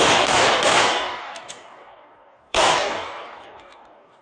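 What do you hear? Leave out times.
Gunshots during live-fire practice.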